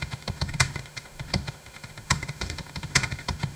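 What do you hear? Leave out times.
Typing on a computer keyboard: runs of quick, irregular key clicks broken by short pauses.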